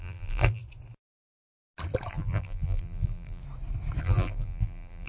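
Knocks and rumbling as a waterproof action camera tumbles, with a loud knock about half a second in, then a second of dead silence. After that, water splashes and slaps against the camera housing as it bobs at the lake surface.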